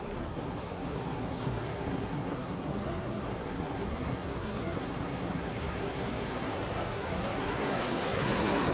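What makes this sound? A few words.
wind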